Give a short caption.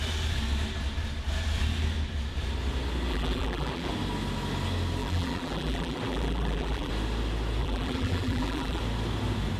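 Toyota Previa's mid-mounted four-cylinder engine running just after start-up, a steady low drone that shifts in pitch a few times.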